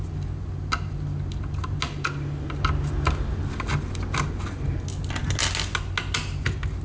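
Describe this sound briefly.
Screwdriver taking the small screws out of the back of a round LED ceiling panel light: scattered light clicks and scrapes of the tool, screws and plastic housing.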